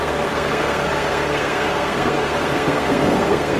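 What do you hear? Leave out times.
A motor vehicle's engine idling steadily, a low even hum with a little hiss.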